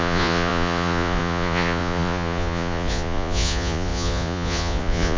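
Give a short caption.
Water poured from a plastic bowl and a bucket into a large orange plastic container, splashing and dripping, with scattered short knocks and splashes.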